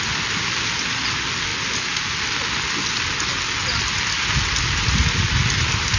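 A steady, even hiss with scattered faint ticks, and a low rumble joining about two-thirds of the way in.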